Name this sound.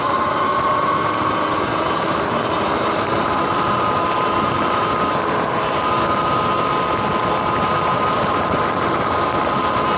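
electric dirt bike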